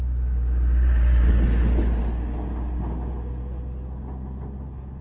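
A vehicle passing close by: a rush of noise that swells to its loudest about one and a half seconds in and then fades away, over a steady low rumble.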